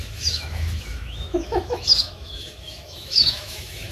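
Birds calling: short high chirps repeating about every second, with a few low clucking calls about one and a half seconds in.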